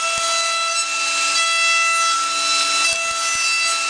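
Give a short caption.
Datron high-speed CNC mill's spindle whining at a steady pitch while the cutter face-mills an aluminium plate.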